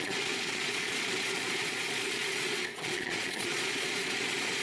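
Food processor motor running, chopping pecans and dates into coarse crumbs, with a short dip about two and a half seconds in as it is pulsed.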